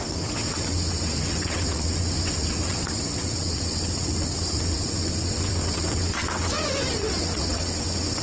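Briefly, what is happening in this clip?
Steady high-pitched chorus of crickets and other autumn insects, with a low hum underneath. Scattered light clicks and knocks come through it.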